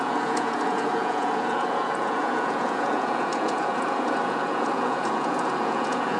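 RIDGID 535 threading machine running, its chuck turning ribbed rebar while the die head cuts a thread under a flow of cutting oil: a steady, even mechanical drone with faint scattered ticks.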